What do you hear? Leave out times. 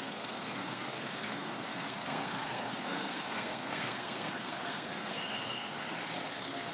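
A chorus of insects chirring on a high, shrill note.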